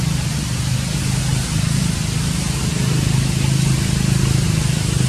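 A low, steady engine drone, a little stronger from about halfway through.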